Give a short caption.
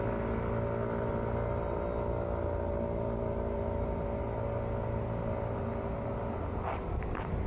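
A steady engine-like hum with a low rumble, holding one pitch and fading slightly.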